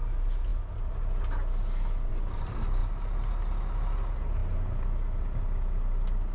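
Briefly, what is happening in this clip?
Semi-truck diesel engine running steadily with a low drone, heard from inside the cab while the truck reverses a trailer.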